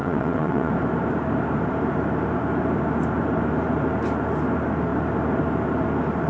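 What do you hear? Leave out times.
Jet airliner cabin noise at cruising altitude: a steady, unchanging rush of engine and airflow noise with a few faint steady tones in it.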